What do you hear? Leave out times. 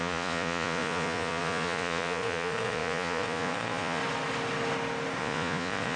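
Caterpillar 340F UHD demolition excavator running.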